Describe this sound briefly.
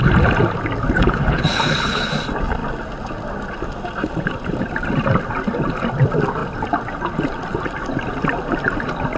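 A scuba diver's regulator breathing underwater.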